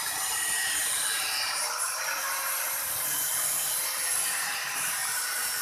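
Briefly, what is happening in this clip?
Electric angle grinder with a cutting disc slicing through rusty steel pipe: a steady high motor whine over a harsh grinding hiss, the pitch sagging slightly at times as the disc bites into the metal.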